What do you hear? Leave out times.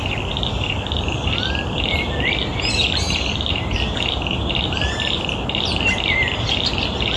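Birds chirping and calling, many short chirps and whistles overlapping.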